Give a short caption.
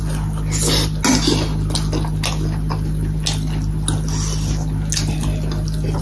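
Cutlery clicking and scraping on plates and bowls at a meal, in scattered light clicks.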